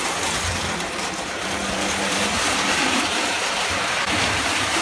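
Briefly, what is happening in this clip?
Lionel O gauge electric toy trains running on three-rail tinplate track, a continuous noise of wheels on metal rails and motors.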